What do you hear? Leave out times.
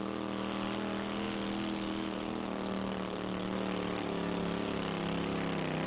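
Garden pulling tractor's engine under full throttle on a pull.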